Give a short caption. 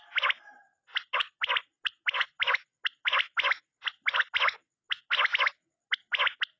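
Quail calling.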